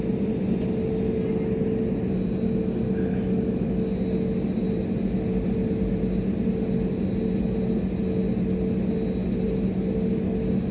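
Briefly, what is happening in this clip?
Jet airliner taxiing, heard from inside the cabin: a steady drone from the engines at low taxi power.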